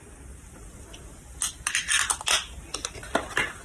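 Makeup packaging being handled. After about a second and a half of near quiet comes an irregular run of light clicks and taps as items are handled and set down.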